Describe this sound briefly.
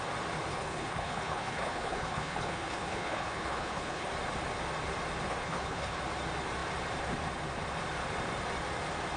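Diesel engines idling: a steady low rumble with a constant hum.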